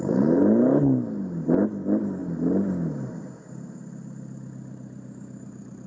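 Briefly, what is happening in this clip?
2010 VW Jetta TDI's 2.0-litre four-cylinder turbodiesel idling just after a cold start, heard at the tailpipe of a Rawtek downpipe and midpipe with a custom 3-inch cat-back exhaust.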